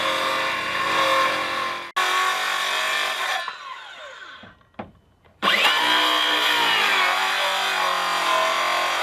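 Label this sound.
circular saw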